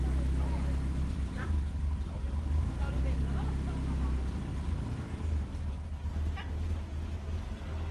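A motor vehicle's engine running steadily with a low hum, strongest in the first half and fading over the last few seconds. Faint voices murmur underneath.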